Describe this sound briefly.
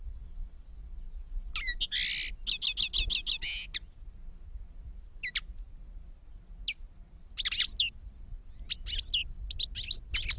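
Songs of a European goldfinch and a common linnet.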